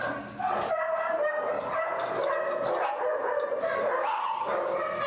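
Many kennelled shelter dogs barking and yipping at once, a loud continuous din that builds up about half a second in.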